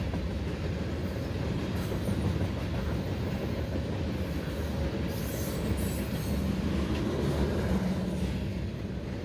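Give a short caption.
Freight train tank cars rolling past: a steady rumble and clatter of steel wheels on the rails.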